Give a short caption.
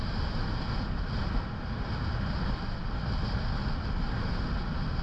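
Mountain bike rolling fast over dirt trail and gravel, with wind on the microphone.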